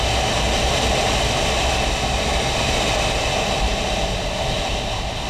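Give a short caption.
Motorcycle riding at road speed.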